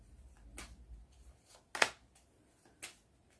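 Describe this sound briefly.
A deck of divination cards shuffled by hand: soft, irregular clicks and riffles of the cards.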